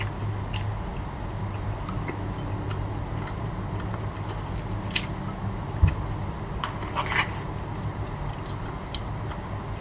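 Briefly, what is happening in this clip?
A person eating.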